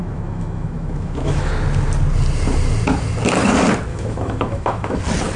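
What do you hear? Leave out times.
Cordless ratchet with an 8 mm socket running in spurts as it backs out the bolts of a car's underbody splash shield.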